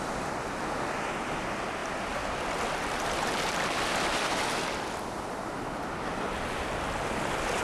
Orzechowo, at the beach - waves over rocks
medium size waves washing over medium size rocks
Poland, 15 August 2015